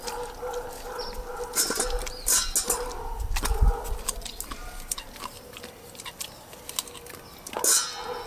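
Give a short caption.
Dog chewing raw food close to the microphone: wet smacking and many clicks of teeth.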